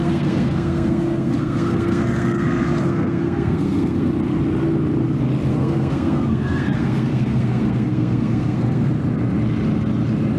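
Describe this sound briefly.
High-performance powerboat engines running hard as the boats speed past, a deep, many-toned engine note.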